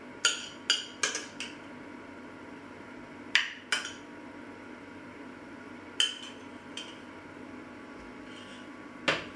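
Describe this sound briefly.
A metal spoon clinking against a small stainless saucepan and a china plate while food is served, a dozen or so sharp clinks spread out over a steady low hum.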